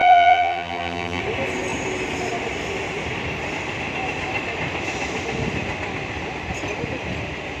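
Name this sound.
train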